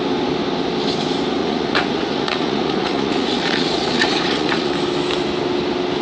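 Glossy yearbook pages being handled and turned, giving a few short sharp crackles over a steady background hum.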